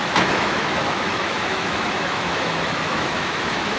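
Steady murmur and hubbub of a crowd in a large, echoing sports hall, with one sharp smack about half a second in.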